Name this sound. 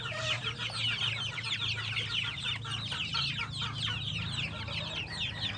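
chick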